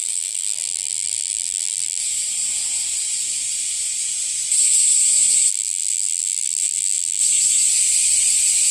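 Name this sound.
cicadas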